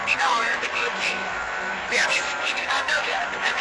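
Speech: a voice talking throughout, over a steady low hum.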